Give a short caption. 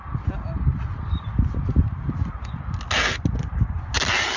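Packing tape pulled off a handheld tape gun and pressed across a cardboard box.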